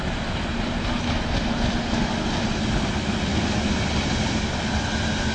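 Motorboat engine running steadily, with a low, even hum that firms up about half a second in over a broad rushing noise.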